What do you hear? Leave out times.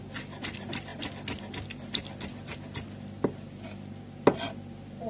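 Kitchen knife chopping shiitake mushrooms on a plastic cutting board.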